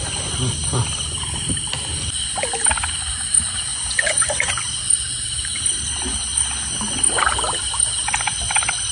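Steady high-pitched chorus of night insects, with short bursts of water splashing and sloshing a few times as someone wades through shallow water.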